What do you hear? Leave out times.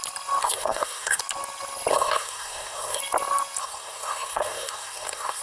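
Soldering iron desoldering power MOSFETs from a car amplifier's circuit board: faint, irregular clicks and crackles as the tip works the solder joints.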